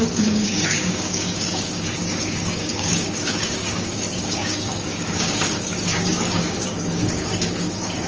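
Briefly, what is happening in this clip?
Kitchen tap running steadily into a stainless steel sink during hand dishwashing, with light clinks and knocks of crockery and pans being handled.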